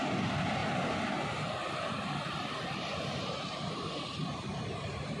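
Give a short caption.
Sea surf washing up the beach.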